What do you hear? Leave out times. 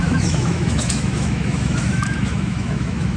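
Steady low motor hum under outdoor background noise, with a couple of short high chirps.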